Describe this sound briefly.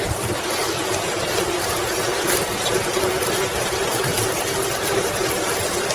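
Steady rolling noise of a 1995 Schwinn Classic Cruiser bicycle being pedalled along a paved path: tyres and drivetrain whirring.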